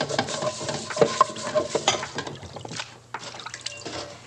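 Dishes being washed by hand: water splashing while china plates and cutlery clink, with a few sharp clinks about a second in, busy at first and then quieter.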